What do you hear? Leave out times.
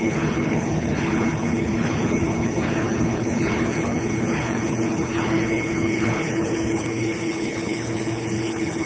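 Snack-food extrusion line machinery running.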